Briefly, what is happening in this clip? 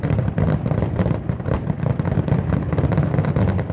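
Dense barrage of aerial firework shells bursting in rapid succession: booms and crackling overlap without a break.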